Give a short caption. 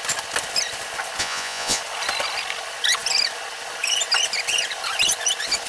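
Small objects and plastic being picked up, sorted and set down on a sofa: a busy run of light clicks, taps and rustles with many short high squeaks.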